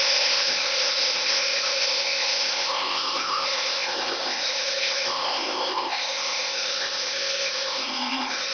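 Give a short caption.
Canister vacuum cleaner running steadily, with a constant whine over its rushing noise.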